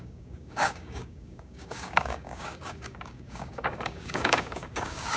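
Paper of a picture book rustling and sliding as a page is turned by hand. There are a couple of brief scrapes, then a longer rustle of the page swinging over near the end.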